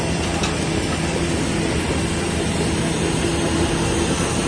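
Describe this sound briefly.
Diesel engine of heavy earth-moving machinery running at a steady pitch.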